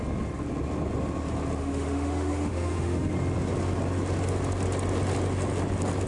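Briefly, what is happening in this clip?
Small motorcycle's engine running steadily at cruising speed, heard from the rider's seat, with wind noise on the microphone.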